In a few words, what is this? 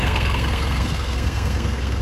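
vehicle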